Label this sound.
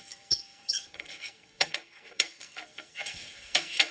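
animal call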